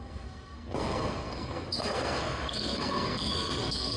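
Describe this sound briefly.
Badminton rackets striking the shuttlecock in a fast rally.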